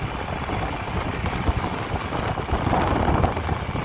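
Wind buffeting the microphone: an irregular low rumble over a steady outdoor hiss, with no clear engine note or voices.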